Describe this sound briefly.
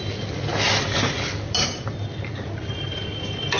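Metal spoon stirring banana pieces in water in a steel pot. It scrapes in a few short strokes.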